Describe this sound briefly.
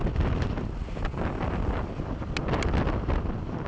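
Strong windstorm gusts of about 40–45 mph buffeting the microphone: a loud, low rumbling roar that swells and eases with each gust.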